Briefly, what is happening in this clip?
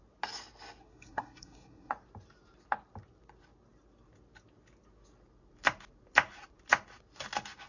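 Kitchen knife cutting Korean zucchini, tofu and green chili on a wooden cutting board.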